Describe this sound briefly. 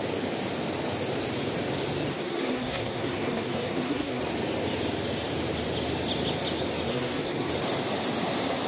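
Shallow river rushing over rocks as a steady, even rush of water.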